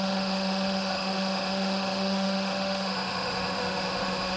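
FPV quadcopter's brushless motors and propellers whining steadily at an even throttle, heard through the onboard camera, with a steady hum near 200 Hz and fainter higher tones.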